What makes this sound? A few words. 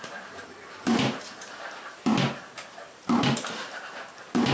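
ball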